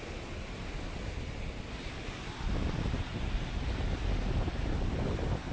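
Overflowing lake water rushing and churning as whitewater over a concrete spillway, a steady rush that grows louder about halfway through, with wind buffeting the microphone.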